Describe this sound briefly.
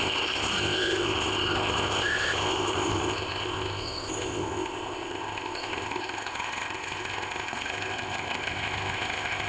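Farm tractor's diesel engine running steadily as the tractor drives across the field with its planter raised.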